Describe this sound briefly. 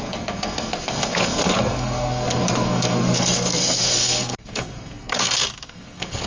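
Canon Pixma MX922 inkjet printer running a print job: its motors whir and its mechanism clicks and ticks in quick repeated runs.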